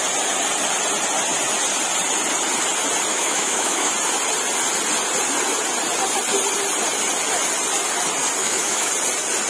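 Waterfall pouring into a rock pool: a steady, even rushing of falling water. It cuts out for an instant near the end, then carries on.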